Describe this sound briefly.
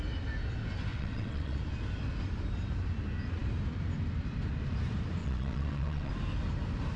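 Double-stack intermodal freight train's well cars rolling past: a steady low rumble of steel wheels on the rails.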